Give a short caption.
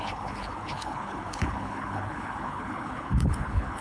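Staedtler 925 25 mechanical pencil writing on paper: faint, uneven scratching with small ticks.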